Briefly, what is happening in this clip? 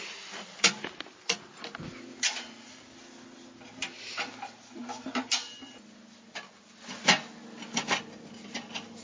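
Metal clanks and clinks of a Petromax Loki 2 steel tent stove being assembled, its legs unfolded and its stovepipe sections pulled out and fitted together.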